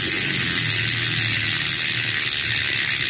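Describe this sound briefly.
Mountain-bike rear hub freewheeling as the spun wheel coasts: the freehub pawls ratchet with a loud, fast buzzing click.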